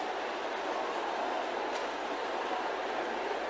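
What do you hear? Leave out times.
A large congregation praying aloud all at once, a steady roar of many overlapping voices with no single voice standing out.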